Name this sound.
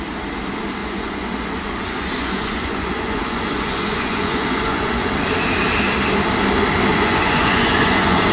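electric locomotive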